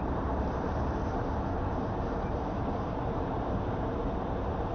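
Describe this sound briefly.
Steady road noise of a car driving, heard from inside the cabin.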